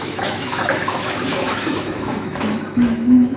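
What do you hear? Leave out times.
Kitchen tap running into a stainless steel sink while hands are washed under it, with irregular splashing.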